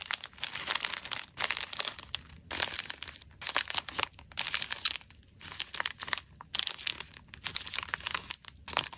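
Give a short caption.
Close-up packing sounds: dried hamster food rattling out of a glass cup into a plastic bag, crinkling plastic, and small cardboard boxes being handled and set down in a gift box. The sounds come as a string of short handling noises with brief pauses between them.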